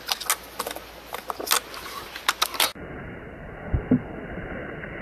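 Dry twigs and brush crackling and snapping close by, a scatter of sharp clicks, the loudest just before two and a half seconds in. Then the sound turns dull and quiet, with a couple of soft low thumps.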